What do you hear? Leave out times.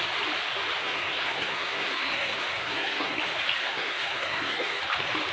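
Steady rushing background noise, with a few faint rustles and clicks as plants are handled.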